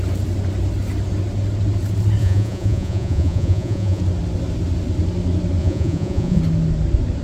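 Steady low rumble of an engine running, with a steady low hum that shifts to a slightly higher pitch about halfway through.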